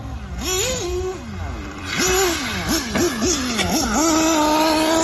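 Radio-controlled off-road car's motor whining, its pitch swooping up and down in quick throttle blips, then held high and steady for the last second or so at full throttle, with a hiss of tyres on loose dirt.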